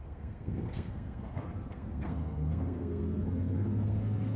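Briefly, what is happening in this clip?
A hi-rail rail inspection truck's diesel engine running as it moves along the track.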